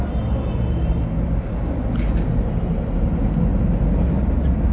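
Steady low background rumble of the kind passing road traffic makes. About two seconds in there is one brief scratch, which fits a marker stroke on the writing board.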